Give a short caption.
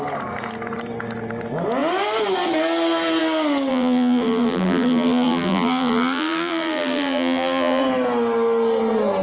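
Sport motorcycle engine revving hard.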